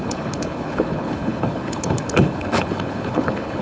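Light scattered clicks and taps of a metal pin being worked down through a plastic snowmobile throttle housing by hand. The loudest tap comes a little past halfway.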